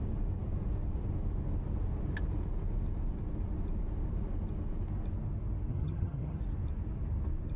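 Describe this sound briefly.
1973 GMC C2500 pickup driving at road speed, heard from inside the cab: steady engine drone and road noise.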